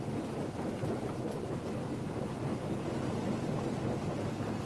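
Gas-powered go-kart engine running steadily with the kart under way.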